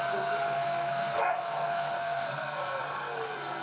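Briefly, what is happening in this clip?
Vacuum cleaner switched on.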